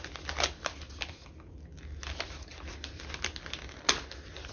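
A small paper bag being crinkled and opened by hand: irregular paper crackles and rustles, the sharpest about four seconds in.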